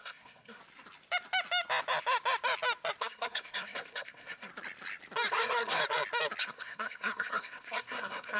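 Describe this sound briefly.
Domestic geese honking and ducks quacking as the flock comes out, in quick runs of repeated calls.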